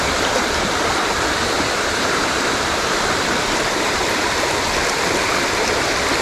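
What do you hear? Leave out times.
A small river's flowing water, heard as a steady rushing.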